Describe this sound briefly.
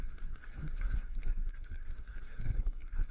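Mountain bike rolling and rattling over stone paving and rock, with a continuous low rumble.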